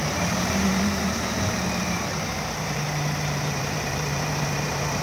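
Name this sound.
dump truck engine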